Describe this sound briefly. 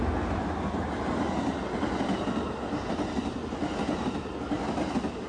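Grade-crossing warning bells ringing steadily as a freight train approaches.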